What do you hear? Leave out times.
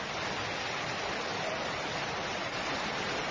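Floodwater cascading down a flight of stairs during a flash flood: a steady, unbroken rushing.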